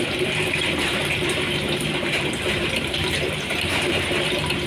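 Aquarium water trickling and splashing steadily, as from a filter return falling into the tank, with a faint low hum underneath.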